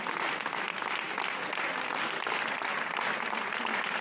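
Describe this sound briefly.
Audience applauding in a large hall: dense, steady clapping from many hands.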